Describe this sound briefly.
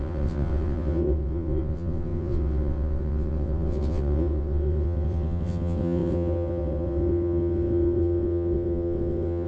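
Mercedes-AMG A 45's turbocharged four-cylinder engine pulling hard at high speed, heard from inside the cabin, its pitch climbing slowly.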